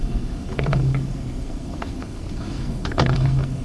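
Computer keyboard typing: a few short clusters of keystrokes, faint and spaced about a second apart.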